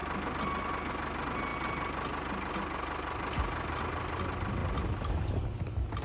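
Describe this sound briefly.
Truck engine idling steadily.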